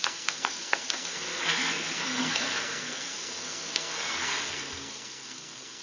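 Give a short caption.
Sliced red onions sizzling in oil in a frying pan, being browned for braised onions.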